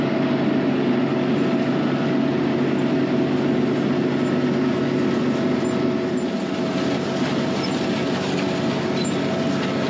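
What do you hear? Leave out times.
Compact tractor engine running steadily while pulling a seeder that is planting wheat.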